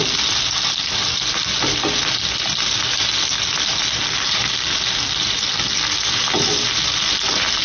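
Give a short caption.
Masala-stuffed green chillies sizzling steadily in mustard oil in a nonstick frying pan.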